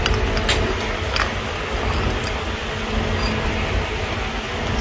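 Steady low mechanical hum of workshop background noise, with a few light clicks near the start and again near the end as the metal pump shaft and housing are handled.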